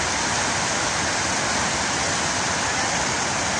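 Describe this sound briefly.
Steady rush of fast-flowing floodwater running across a road, a strong current that is still rising.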